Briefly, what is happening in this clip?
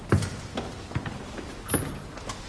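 Footsteps of several people on a hard stone floor, many irregular sharp steps echoing in a large hall, over a soft murmur of voices.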